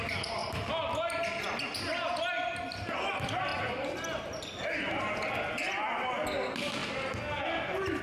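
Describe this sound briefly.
Basketball scrimmage on a hardwood gym floor: the ball bouncing and players and coaches calling out and chattering, all echoing in a large practice gym.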